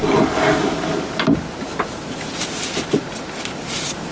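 Metal handling sounds at a lathe's four-jaw chuck as a workpiece is set true to a dial indicator: a short rustle, then one sharp knock about one and a half seconds in and a couple of lighter clicks.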